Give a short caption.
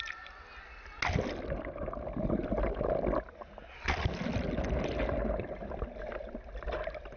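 Pool water splashing, sloshing and gurgling against a helmet-mounted camera as it plunges under the surface and comes back up. The sound turns muffled and bubbly while the camera is underwater, broken by several loud splashes.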